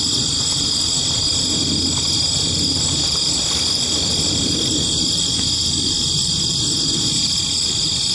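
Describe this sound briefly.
Steady, high-pitched chorus of insects such as crickets.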